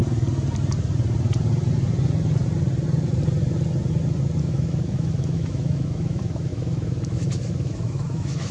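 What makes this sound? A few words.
engine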